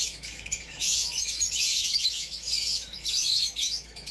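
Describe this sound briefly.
Caged lovebirds chattering and squawking, a dense, unbroken high-pitched din of many birds at once.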